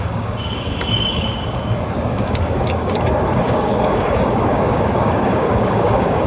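Steady low rumble of a running vehicle engine, with a rush of noise that swells about two and a half seconds in and a few faint clicks.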